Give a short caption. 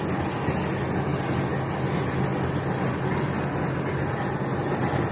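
Water from a bathroom tap running steadily, an even rushing hiss.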